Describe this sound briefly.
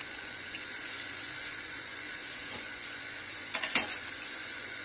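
Boiled chicken pieces sizzling in butter in a frying pan, with scattered metal clanks of a utensil against a steel pot.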